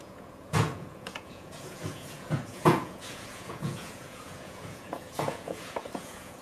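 Handling noise from a metal coaxial antenna plug and its cable being turned in the fingers: irregular clicks and knocks, the loudest about half a second in and about two and a half seconds in, with a quick cluster near the end.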